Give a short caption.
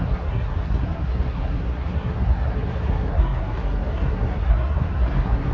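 A tall wall of fire burning with a steady, deep rushing roar, unbroken throughout.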